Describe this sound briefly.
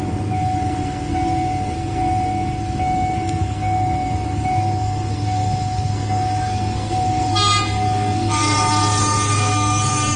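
Level-crossing warning bell ringing on one steady tone over a constant low rumble.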